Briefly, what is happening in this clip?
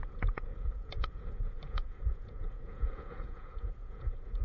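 Handling noise from a camera strapped to a walking German shepherd.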